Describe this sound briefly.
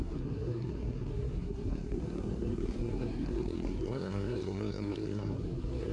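Pit bike's small engine running under way, its pitch rising and falling with the throttle.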